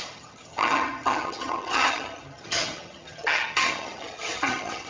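A run of sudden metal clanks and rattles around wire-panel dog kennels, about ten knocks over five seconds, some ringing briefly.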